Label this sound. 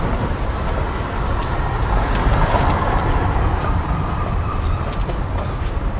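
traffic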